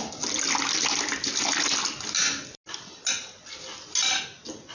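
Hands scooping cut elephant foot yam out of washing water in a stainless steel bowl: water splashing and dripping, and the wet pieces dropping into a second steel bowl. The splashing is steady for about two and a half seconds, then comes in a few separate splashes.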